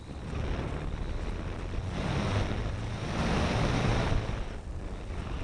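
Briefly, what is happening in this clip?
Airflow rushing over the microphone of a small camera riding on an E-flite Apprentice RC plane in flight, mixed with the plane's electric motor and propeller.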